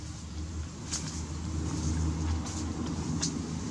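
A steady low motor-like hum runs underneath, with a few sharp crackling clicks, the sound of a plastic food tray being handled.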